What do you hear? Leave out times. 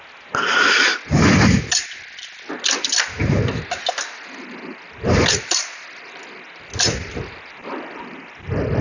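Irregular metallic clicks and clunks as a BMW dual-clutch pack is turned back and forth and worked down into the transmission case so its splines engage the oil pump gear.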